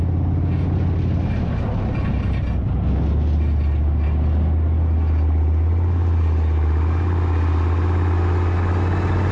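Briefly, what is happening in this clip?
Leopard 1A5 tank driving over sandy ground, its MTU V10 multi-fuel diesel engine running with a steady deep drone.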